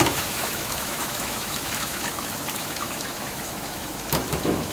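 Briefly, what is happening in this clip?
Cashews frying in a deep fryer, the hot oil bubbling and sizzling steadily.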